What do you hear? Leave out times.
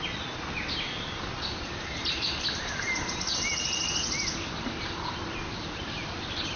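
Recorded forest ambience with birdsong.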